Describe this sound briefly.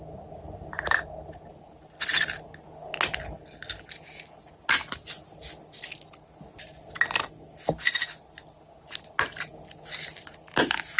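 Hands handling slime and small plastic slime containers: scattered sharp clicks and crackles, some in short clusters, as slime is squeezed out of its packs and a container lid is worked open.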